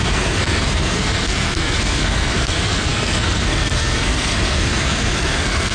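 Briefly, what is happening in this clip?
Steady rainfall, an even hiss with a few sharp ticks of single drops scattered through it.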